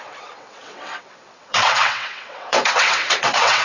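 Three pistol shots in the second half, from shooters firing service pistols at precision targets; each shot is sharp and loud, followed by a ringing echo that dies away over about half a second.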